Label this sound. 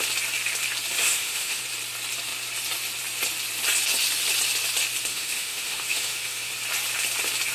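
frying food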